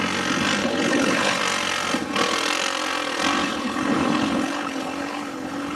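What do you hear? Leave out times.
Side-by-side UTV engines revving hard on a dirt hill climb.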